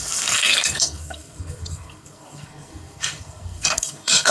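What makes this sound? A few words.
stirring spoon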